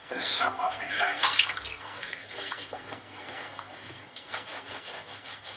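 Water from a bathroom tap splashing in a sink as the face is rinsed after a wet shave, in irregular splashes loudest in the first half. Near the end, a towel rubbing the face dry.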